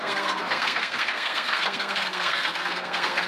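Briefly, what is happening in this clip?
Rally car engine running hard on a gravel stage, heard from inside the cabin, its pitch stepping up and down with gear changes. A constant hiss of tyres on gravel runs underneath, with many sharp clicks of stones hitting the underbody.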